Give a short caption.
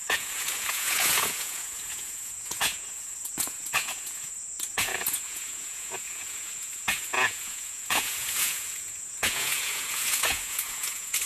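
Steel oil-palm chisel (dodos) on an ironwood handle chopping into the frond bases of an oil palm: a string of sharp chops at uneven intervals, with rustling as cut fronds are pulled away and fall.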